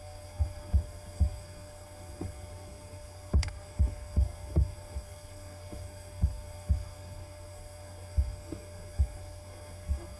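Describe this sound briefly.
Steady electrical hum with a dozen or so irregular soft thumps and clicks from a computer mouse and desk.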